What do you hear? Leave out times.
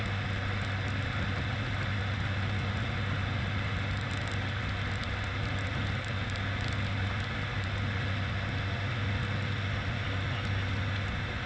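Steady drone of the ATR 72-600's twin turboprop engines and propellers, with rushing airflow, heard inside the cockpit on approach to landing.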